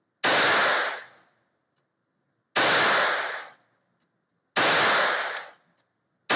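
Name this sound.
pistol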